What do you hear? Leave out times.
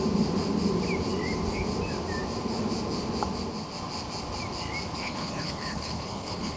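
Crickets chirping in a steady, evenly pulsing high trill.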